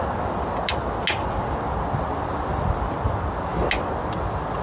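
A lighter clicking while a tobacco pipe is being lit: two sharp clicks close together about a second in, then one more near the four-second mark. A low rumble of wind on the microphone runs underneath.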